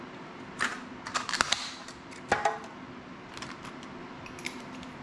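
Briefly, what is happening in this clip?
Small hand tools and metal drone parts clicking and clattering against a tabletop as they are picked up and put down.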